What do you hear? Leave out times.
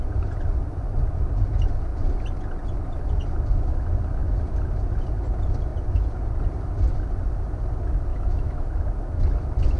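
Thor Vegas motorhome driving at steady speed: a continuous low engine and road rumble with scattered faint ticks and rattles.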